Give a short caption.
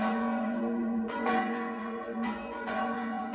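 Two swinging church bells pealing together: a 1867 Linderberg bell tuned to B4 (h1) and a larger 1896 Linderberg bell tuned to F♯4 (fiss1), heard close up inside the belfry.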